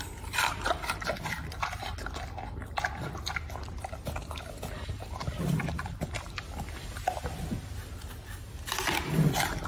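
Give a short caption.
Giant panda biting into and chewing an apple close to the microphone.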